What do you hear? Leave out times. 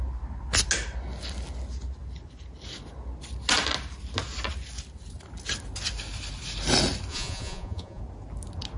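A screwdriver blade prying and scraping old rubber seals off fuel injectors, handled in rubber gloves: a handful of sharp clicks and snaps with a short scrape in between.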